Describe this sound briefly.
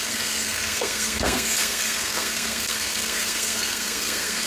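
Fish and cherry tomatoes sizzling steadily in a frying pan.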